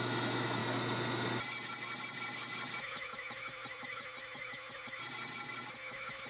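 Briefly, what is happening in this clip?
Metal lathe cutting a large steel clutch hub with a single-point tool, the cutter squealing against the metal with a high, many-toned whine.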